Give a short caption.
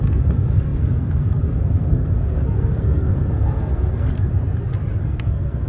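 Steady low rumble of a moving vehicle, with a few faint clicks and squeaks over it.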